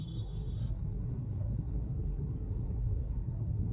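Inside a moving Volkswagen Polo, a steady low engine and road rumble, an engine the driver says sounds like a generator. A high steady tone stops about a second in.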